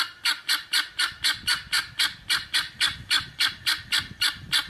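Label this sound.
guineafowl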